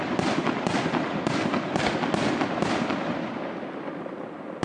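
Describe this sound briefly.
Aerial firework shells bursting one after another in a night display.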